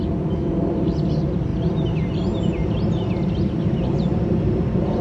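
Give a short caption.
Birds chirping and singing in many quick, falling notes over a steady low background rumble.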